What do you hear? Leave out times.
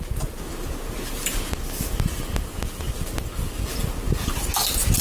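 Eating sounds at a table: food being handled and chewed.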